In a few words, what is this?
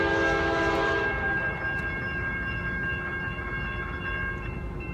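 train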